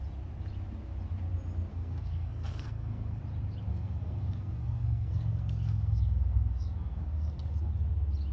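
Uneven low rumble of outdoor wind on the microphone, growing stronger after about five seconds, with a short hiss nearly three seconds in and a few faint high chirps.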